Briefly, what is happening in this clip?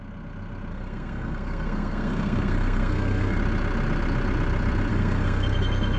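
Crawler dozer's diesel engine running and working.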